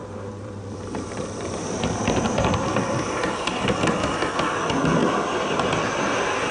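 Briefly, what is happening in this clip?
Model train running on the layout track, growing louder as it comes towards the microphone: a steady running hiss with many sharp clicks from the wheels over the track.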